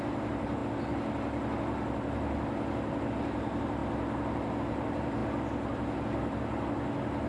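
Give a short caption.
Steady low machine hum.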